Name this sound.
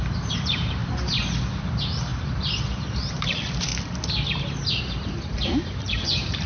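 bird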